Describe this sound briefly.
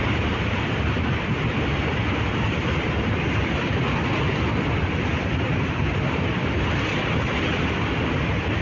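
Steady rush of choppy, churning river water, mixed with wind buffeting the microphone.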